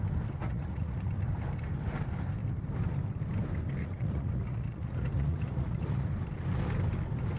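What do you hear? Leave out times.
Steady, loud rumble of a minibus driving, heard from inside the passenger cabin: engine and road noise with frequent small knocks and rattles.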